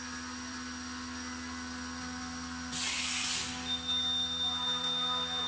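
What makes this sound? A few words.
CNC machine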